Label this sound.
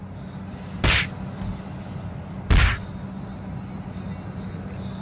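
thump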